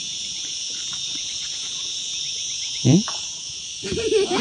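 Steady, high-pitched chorus of insects buzzing and trilling. About three seconds in comes a short call that rises in pitch, and in the last second pitched voice-like sound builds up over the insects.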